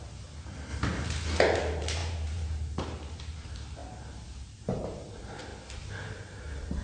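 A person breathing and sniffing close to the microphone, with a few sharp breaths about one and a half, two and a half and four and a half seconds in, over a steady low hum.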